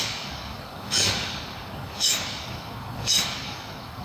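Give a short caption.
Yoga breathing exercise.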